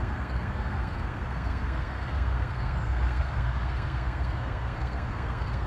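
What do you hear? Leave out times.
Steady outdoor background rumble, heaviest in the low end.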